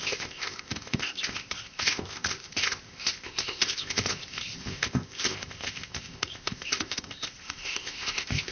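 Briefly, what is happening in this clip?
Quail chicks pecking and scratching in coarse brooder litter: many small, quick clicks and rustles, over a low steady hum.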